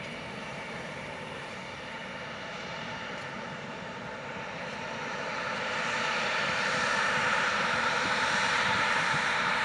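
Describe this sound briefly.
Jet airliner engines at takeoff thrust.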